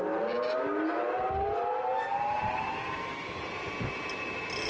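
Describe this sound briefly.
Large Baldor pedestal grinder still spinning up after being switched on, its motor whine rising in pitch and levelling off.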